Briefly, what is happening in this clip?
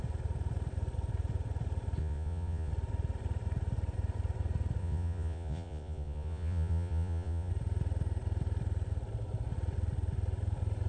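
Steady low rumble of a moving vehicle on the descent, picked up by a camera mounted on it.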